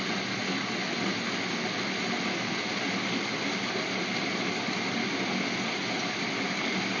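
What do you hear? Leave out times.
Heavy hailstorm with driving rain: a dense, steady hiss of hailstones and rain pouring down.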